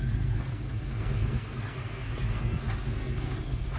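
Pickup truck's engine idling with a steady low rumble, kept running to hold the charging voltage between subwoofer tests.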